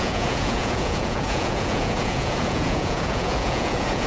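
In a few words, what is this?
freight train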